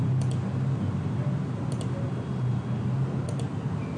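Computer mouse button clicking faintly three times, about a second and a half apart, each click a quick double tick of press and release, over a low steady room hum.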